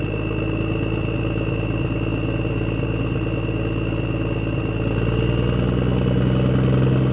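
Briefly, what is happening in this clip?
A tractor engine running at idle and revving up and down several times, its pitch rising and falling.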